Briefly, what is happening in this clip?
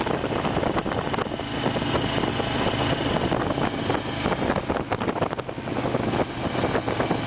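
2008 Harley-Davidson Fat Bob's V-twin engine running steadily on the move, mixed with heavy wind rush over the windshield and microphone.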